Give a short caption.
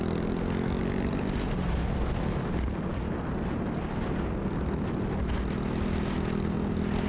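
Yamaha NMAX 155 scooter's single-cylinder engine pulling away from a stop.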